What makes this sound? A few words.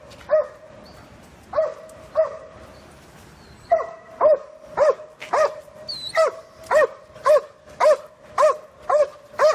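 dog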